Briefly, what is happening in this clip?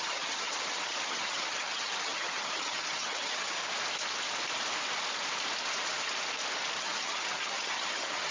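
Monsoon rain falling steadily on clay roof tiles: an even, dense patter with scattered sharper drop ticks.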